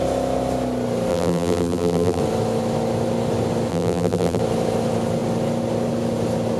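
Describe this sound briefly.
Ski boat's engine accelerating hard to pull a water skier up out of the water.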